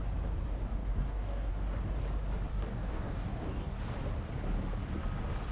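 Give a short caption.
A small tour boat's motor running steadily, with wind buffeting the microphone and sea water washing around the hull.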